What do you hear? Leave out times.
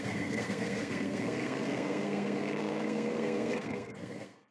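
A car engine running loud and steady with a high whine.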